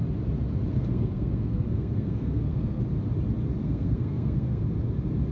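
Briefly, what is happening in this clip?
Steady low cabin noise of an airliner climbing after takeoff: engines and rushing air heard from inside the passenger cabin, even and unbroken.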